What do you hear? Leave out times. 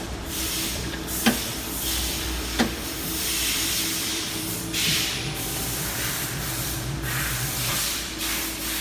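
Okuma LB-12 NC lathe running on test with its chuck spinning.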